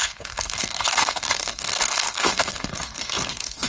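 Clear plastic trading-card pack wrapper crinkling and tearing as the pack is opened. It is a dense crackle with a few sharper snaps, and it stops just before the end.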